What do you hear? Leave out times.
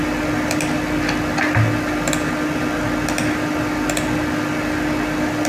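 Sparse faint computer mouse clicks, several in quick pairs, over a steady low electrical hum.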